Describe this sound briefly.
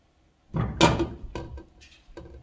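Pan and cooking utensils clattering on a gas stove.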